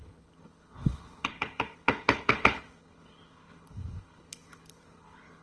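Brass padlock lock cylinder being tapped by hand: a quick run of about nine sharp knocks over a second and a half, starting about half a second in. A few light metal clicks follow a couple of seconds later.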